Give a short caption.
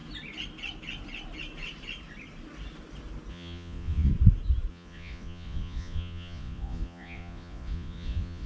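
Small wild birds chirping and calling.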